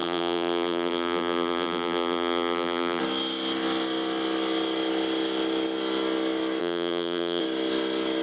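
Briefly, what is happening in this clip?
Small bench lathe spinning a carbide face mill at over 1900 RPM across a cast aluminium block: a steady machining whine with several held tones.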